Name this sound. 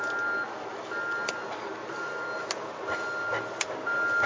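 backup alarm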